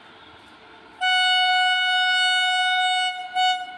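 Horn of a WAP-7 electric locomotive: one long single-tone blast of about two seconds starting about a second in, then a short second blast.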